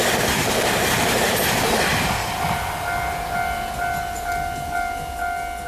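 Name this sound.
train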